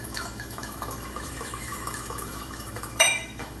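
Red wine poured from a glass bottle into a stemmed wine glass, a steady quiet trickle of liquid filling the glass. About three seconds in, a brief glassy clink rings out.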